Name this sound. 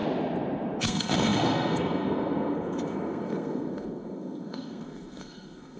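shotgun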